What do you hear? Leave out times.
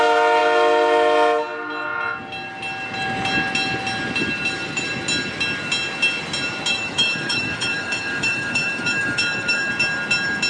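ALCO FPA diesel locomotives of the New York & Lake Erie Railroad running, with their air horn sounding two long blasts.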